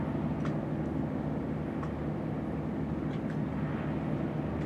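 Ship's diesel engine running with a steady low drone.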